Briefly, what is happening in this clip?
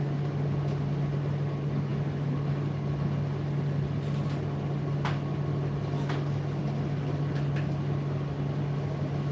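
Indesit IDC8T3 8 kg condenser tumble dryer running steadily with a low hum, and a few scattered clicks.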